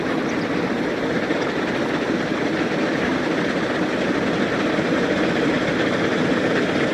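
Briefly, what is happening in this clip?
C2-class narrow-gauge 0-8-0 steam locomotive hauling a coach, running along the track and growing steadily louder as it approaches and passes.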